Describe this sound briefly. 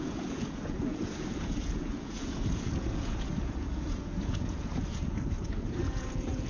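Shallow rocky stream running over stones, a steady rushing, with wind buffeting the microphone.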